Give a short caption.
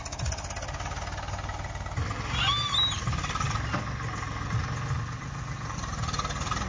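Diesel tractor engines running steadily while a front-loader tractor works the loader, with a deep rumble that rises and falls a little.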